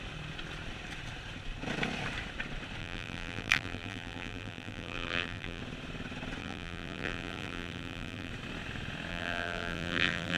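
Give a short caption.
Enduro dirt bike engine running and revving under load over a rough, stony track, heard from the rider's helmet camera.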